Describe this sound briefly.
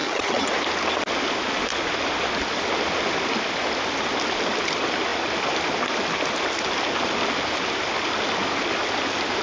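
Shallow river running steadily over stones, with sharp clicks and snaps on top.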